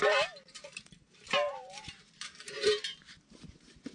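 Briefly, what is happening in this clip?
Irregular clinks, knocks and scrapes of a metal mess tin and spoon being handled, some strikes ringing briefly.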